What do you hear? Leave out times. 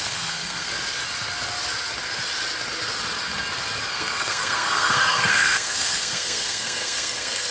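H0-scale Trix model train running on the layout track: a steady motor hum and wheel rumble.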